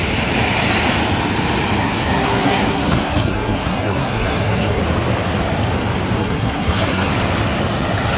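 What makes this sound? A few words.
ocean surf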